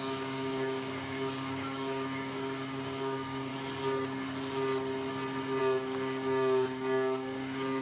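CNC flatbed cutting plotter running as its tool head traces a cut through honeycomb cardboard: a steady hum with a whine whose pitch keeps shifting as the head moves.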